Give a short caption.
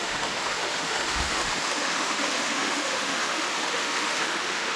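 Steady rush of running water, like a stream flowing over rocks, with a few soft low thuds.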